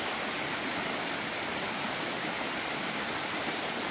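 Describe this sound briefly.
Small waterfall cascading over rocks: a steady rush of falling water.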